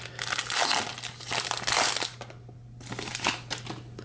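Foil wrapper of a Topps Series 1 jumbo card pack crinkling as hands pull it open around the cards, with a short pause about two and a half seconds in.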